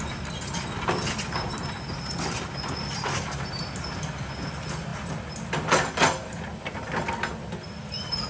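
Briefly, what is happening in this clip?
Kobelco excavator's diesel engine running steadily under load, with knocks and clanks as it works rocks.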